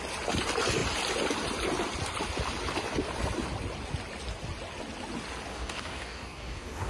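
Water splashing as a Siberian husky wades and bounds through a shallow river, over a steady rush of flowing water.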